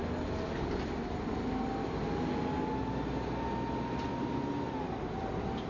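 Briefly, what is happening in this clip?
Inside a 1994 TMC RTS transit bus under way: its Detroit Diesel Series 50 engine and Allison VR-731 transmission running over a steady road rumble.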